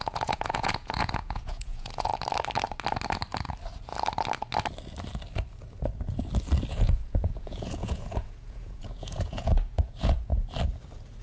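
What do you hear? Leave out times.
ASMR trigger sounds: a unicorn comb handled and scratched, giving dense crackly clicks.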